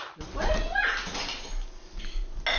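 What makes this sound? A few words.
blender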